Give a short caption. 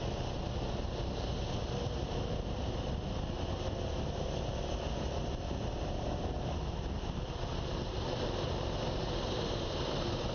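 Go-kart running at racing speed, heard from on board: a steady, loud rumble with a faint tone that rises and falls in pitch as the throttle is worked through the corners.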